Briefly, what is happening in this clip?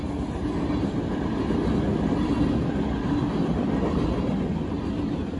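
Freight train of autoracks and covered hoppers rolling past at close range: a steady rumble of steel wheels on rail with a repeating clack as the wheel sets pass.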